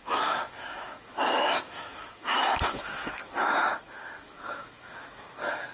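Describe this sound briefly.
A person breathing heavily.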